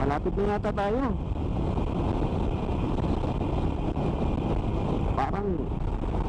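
Harley-Davidson Sportster 883's air-cooled V-twin engine running steadily at cruising speed, mixed with heavy wind and road noise.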